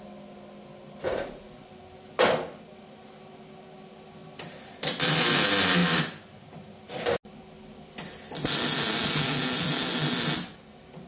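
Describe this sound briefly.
Wire-feed welder arcing on the steel cap plates of a truck frame rail.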